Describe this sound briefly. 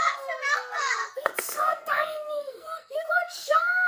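Children talking in high voices.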